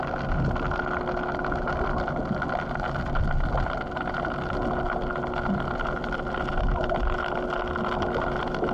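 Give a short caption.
Underwater sound picked up by a GoPro in its housing: a steady hum with two held tones.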